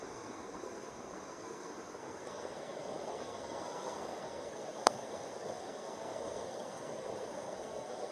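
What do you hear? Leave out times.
Mountain stream rushing steadily over rocks and shallow riffles.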